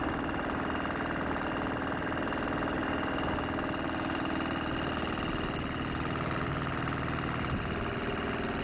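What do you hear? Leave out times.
Wooden motorboat's engine running steadily while the boat is under way.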